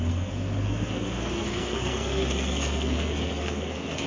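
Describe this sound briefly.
A motor vehicle passing close by.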